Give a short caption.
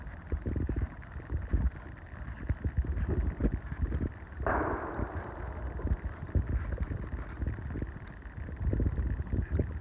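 A horse's hooves thudding irregularly on a sand arena surface as it trots.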